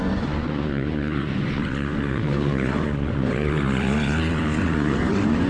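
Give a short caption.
TM Racing 250 motocross bike's engine, heard from on the bike, revving up and falling back again and again as the rider accelerates and shifts around the track.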